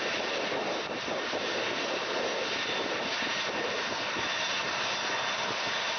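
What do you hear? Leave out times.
Jet airliner engines running steadily at taxi power, a continuous whine and rush.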